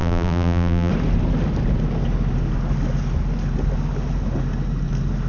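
Race hydroplane's engine running steadily at low throttle as the boat idles along, with water washing at the hull and wind buffeting the microphone.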